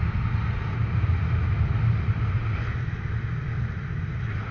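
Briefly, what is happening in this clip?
Steady rush of airflow over the microphone during a paraglider flight, a low buffeting noise that rises and falls a little without stopping.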